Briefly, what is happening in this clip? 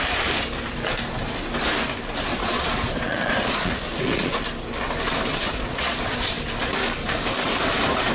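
Wrapping paper and plastic packing rustling and crinkling as a gift parcel is unwrapped in a cardboard box, with scattered crackles and clicks.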